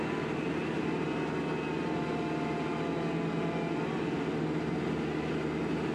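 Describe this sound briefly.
Engines running: a steady, deep engine hum underneath a higher engine note whose pitch wavers up and down throughout, with no pause.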